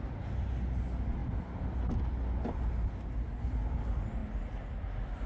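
Nissan Juke tailgate latch releasing: a sharp click about one and a half seconds in and a softer one about half a second later, over a steady low rumble.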